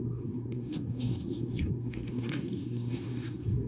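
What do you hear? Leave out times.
Scattered small plastic clicks and taps of Lego pieces being handled.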